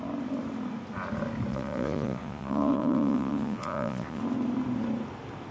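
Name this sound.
bison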